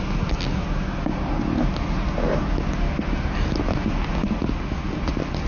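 Steady low hum of a car's running engine, with scattered sharp clicks and knocks of a phone being handled and plugged in.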